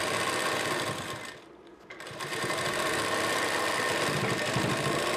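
Sewing machine stitching a blouse's side and sleeve seam. It stops briefly about one and a half seconds in, then runs again.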